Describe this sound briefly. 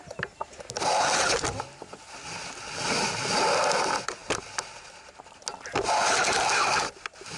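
Fishing reel being wound in three bursts of rough, grinding noise, with knocks and clicks between them from the rod being handled close to the rod-mounted camera, as a fish is played.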